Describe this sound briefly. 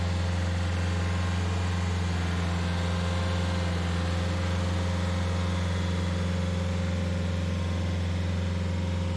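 Rayco RG50 stump grinder's engine running steadily at a constant speed while the machine is driven slowly up to its trailer.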